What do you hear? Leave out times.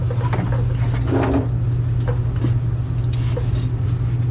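Socket wrench on an extension working spark plugs out of an air-cooled VW engine.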